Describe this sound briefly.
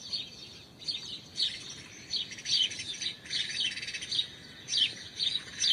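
Small birds chirping faintly: a dense tangle of high chirps.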